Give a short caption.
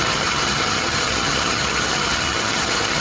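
Subaru Impreza Sport 2.0i's 2.0-litre boxer four-cylinder engine running with the hood open.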